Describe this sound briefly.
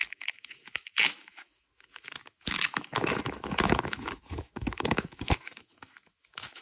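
Packaging being handled and opened by hand.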